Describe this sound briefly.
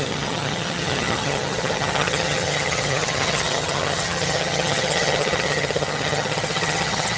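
Mil Mi-17 transport helicopter in flight. Its rotor beats fast and steadily, with a thin, steady high whine running through it.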